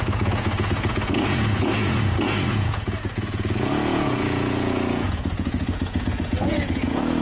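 Yamaha YZ250F four-stroke single-cylinder dirt bike engine running at a pulsing idle and revved up three times: briefly about a second in, held for over a second around the middle, and again near the end.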